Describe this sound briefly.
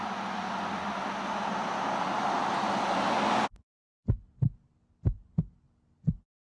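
Coyote 5.0 V8 in an OBS Ford pickup running steadily as the truck drives up, slowly growing louder.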